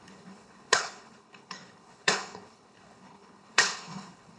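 Plastic snap clips of a Huawei 5G CPE Pro 2 router's top cover popping loose as a small flat screwdriver pries along the seam: three sharp clicks about a second and a half apart, with a few lighter ticks of the blade on the plastic between them.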